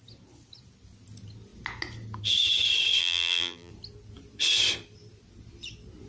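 Nestling bar-winged prinias (ciblek sawah) begging in the nest, the sign that a chick is still hungry after hand-feeding. After a couple of light clicks comes a high, buzzy begging call lasting about a second, then a shorter one about a second later.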